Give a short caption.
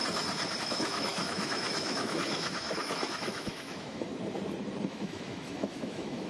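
Train running, wheels rumbling and clicking over the rails.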